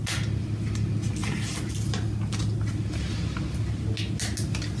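Clear cellophane sleeve crinkling and crackling in the hands as a postcard is worked into it, with the sharpest crackle about a third of a second in and a few more later. A steady low hum sits underneath.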